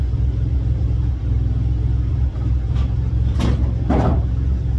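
1991 Ford Ranger's engine idling steadily, with two short sharp noises about three and a half and four seconds in.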